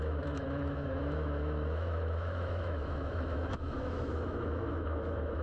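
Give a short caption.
Dirt-track race car engine running hard, heard loud from inside the cockpit.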